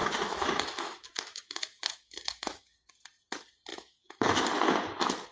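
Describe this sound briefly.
Fireworks going off in rapid crackling bangs: a dense run of quick cracks.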